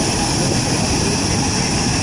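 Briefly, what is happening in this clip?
Turbulent water gushing through a breach in the beach, a steady deep rushing noise with no breaks.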